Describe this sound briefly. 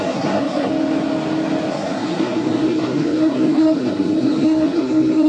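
Boeing 777-200 jet engines running with a steady, loud whine over a broad hiss.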